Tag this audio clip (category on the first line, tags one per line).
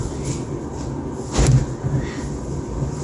Sound effects > Objects / House appliances
Phone-recording
cloth
foley
swoosh